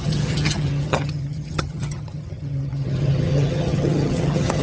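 Low rumble of thunder that fades about two seconds in and swells again a second later, with a few faint clicks over it.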